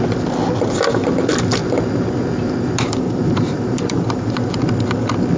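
Small hard clicks and light clinks of communion trays and cups being handled as the elements are passed: a quick cluster about half a second in, then single scattered ticks, over a steady low room hum.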